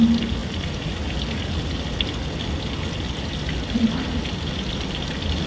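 Steady rain falling on a grassy yard and trees, an even hiss of drops.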